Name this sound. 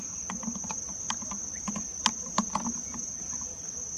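insect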